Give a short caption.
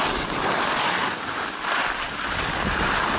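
Skis hissing and scraping over packed snow in swells with each turn, with wind buffeting the GoPro's microphone.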